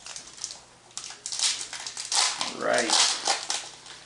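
Foil wrapper of a Bowman baseball card pack being torn open and crinkled by hand, in a run of sharp crackles starting about a second in. A brief voice-like sound comes in near three seconds.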